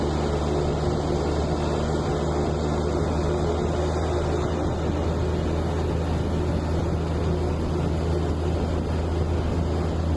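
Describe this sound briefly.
Kenworth T800 semi-truck's diesel engine and stacks running steadily under way, a constant low drone mixed with road noise.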